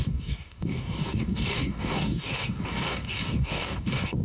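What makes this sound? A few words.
bow saw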